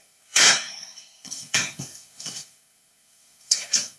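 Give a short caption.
Hammer tapping on a gear puller clamped to a Snapper engine's flywheel, trying to shock the flywheel off its crankshaft taper.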